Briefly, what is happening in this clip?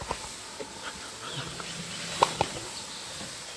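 Outdoor bush ambience: scattered short bird chirps and small snaps and rustles.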